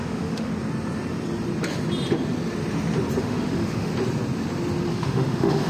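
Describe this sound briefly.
A JCB backhoe loader's diesel engine running steadily as the machine works its bucket in a heap of earth and rubble, with scattered short knocks and clanks.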